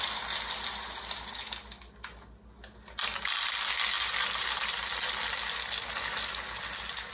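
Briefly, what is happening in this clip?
Dry puffed-wheat cereal poured from a crinkly plastic bag into plastic bowls: a rattling patter of puffs landing, in a few long pours with a short pause between them.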